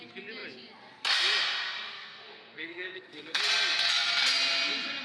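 Two sharp air gun shots about two and a half seconds apart, each a sudden crack followed by a long echoing decay, over faint background voices.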